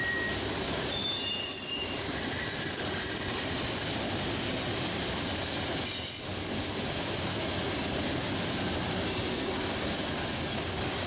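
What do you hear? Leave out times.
Freight train of loaded coke hopper cars rolling past close by: a loud, steady rumble and rattle of wheels on rail.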